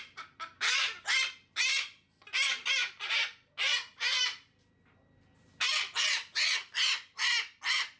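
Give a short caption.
Umbrella cockatoo screeching.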